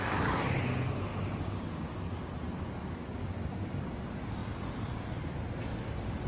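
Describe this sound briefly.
Biarticulated BRT buses and road traffic passing along a busway.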